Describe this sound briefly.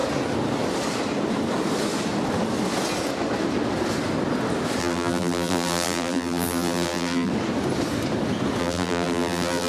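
Freight train, a BNSF double-stack train, approaching and passing at speed close by.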